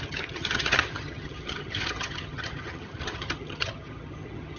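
Water boiling in a stainless steel pot with a bundle of dry spaghetti in it, bubbling with irregular crackles and ticks.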